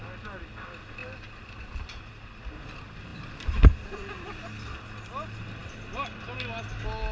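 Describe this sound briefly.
A chairlift loading station: the lift machinery runs with a steady low hum under the scrape and clatter of skis on packed snow and the chatter of people nearby.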